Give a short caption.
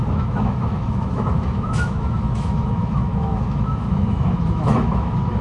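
Running sound inside a JR West 223 series 6000 electric multiple unit at speed: a steady low rumble of wheels on rail, with three sharp clacks from the track and a faint steady whine.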